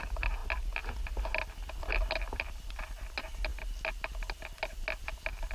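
Rapid, irregular light clicking with a faint metallic ring, about five clicks a second, from gear rattling in step with a hiker walking on a dirt trail, over a low rumble of wind and handling on the camera.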